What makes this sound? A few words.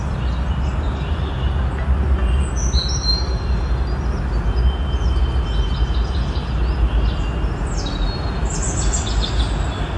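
bird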